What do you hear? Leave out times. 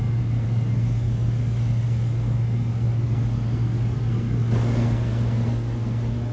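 Steady, loud drone of the Cessna 208B Grand Caravan's single turboprop engine and propeller, heard inside the passenger cabin in flight.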